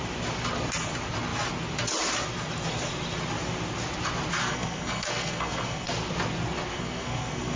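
Sharp clicks and knocks of parts being handled against a metal PC case while a case fan is fitted: four of them, the loudest about two seconds in, over a steady low hum.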